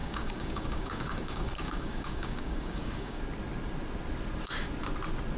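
Typing on a computer keyboard: a quick run of key clicks, a sparser stretch, then a couple more keystrokes near the end.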